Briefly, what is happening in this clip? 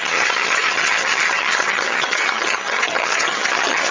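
Audience and cast applauding in a theatre: steady, dense clapping from many hands.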